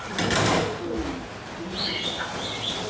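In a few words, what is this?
bird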